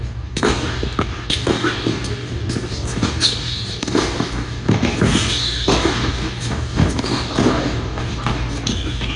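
Tennis rally in an indoor hall: sharp racquet strikes and ball bounces on the hard court, irregularly spaced, the loudest about a second in, with short squeaks of tennis shoes on the court in between.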